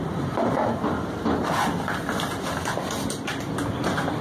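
Handling noises at a workbench: a sharp knock a little over half a second in, then a run of lighter, irregular clicks and taps as things are moved about.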